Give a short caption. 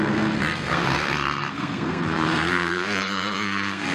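Several MX2-class motocross bikes racing. Their engines rev up and down over and over as the riders work the throttle through corners and jumps.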